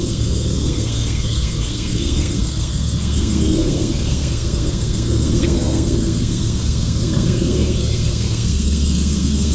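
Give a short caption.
Outdoor ambience: a steady low rumble on the microphone under a constant high insect buzz, with short bursts of quick chirps several times.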